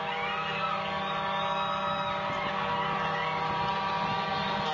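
A car horn sounding one unbroken note.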